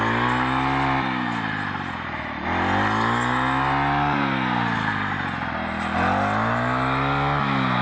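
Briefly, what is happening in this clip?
Petrol brush cutter with a reaper attachment cutting standing wheat.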